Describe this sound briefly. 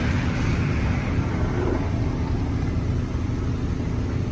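Oasis Typhoon touch-free car wash spraying water and soap over the car, heard from inside the cabin as a steady rushing hiss with a faint low hum beneath.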